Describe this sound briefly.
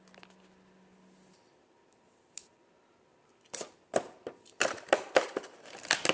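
A cardboard toy box being opened with a utility knife.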